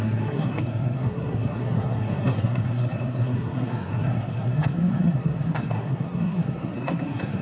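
Steady low rumbling din of a crowded exhibition hall, with a few short sharp clicks scattered through it.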